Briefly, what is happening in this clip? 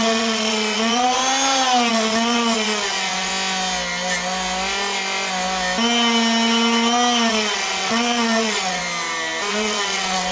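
Small variable-speed bench grinder running with a steel wrench pressed against its wheel, metal grinding on the wheel. The motor's pitch keeps dipping and rising as the wrench is pushed on and eased off.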